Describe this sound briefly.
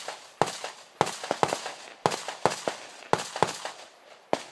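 Rifle gunfire from nearby stages.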